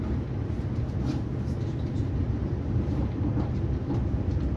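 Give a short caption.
Steady low rumble of an ÖBB Railjet passenger train running at speed, heard from inside the carriage, with a few faint clicks.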